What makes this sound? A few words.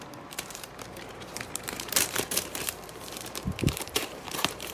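plastic wrap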